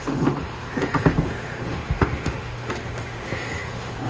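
Scattered faint clicks and light knocks of a small metal tool being fitted into the latch of a convertible soft-top storage lid while a hand presses the lid down to lock it, over a low steady hum.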